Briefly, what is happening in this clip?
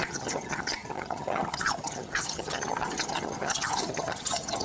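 Close-miked chewing of a mouthful of mixed rice.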